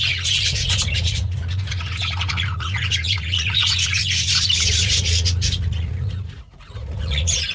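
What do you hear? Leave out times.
Budgerigars chattering and warbling without pause, a busy stream of high chirps.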